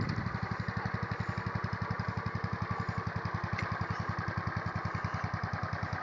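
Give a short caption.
Wheel Horse garden tractor's engine running steadily with an even, rapid putter.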